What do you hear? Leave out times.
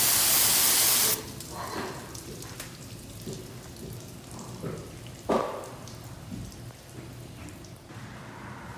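Water spraying from a hose onto a fire engine's body.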